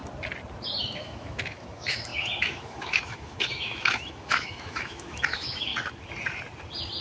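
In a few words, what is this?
songbird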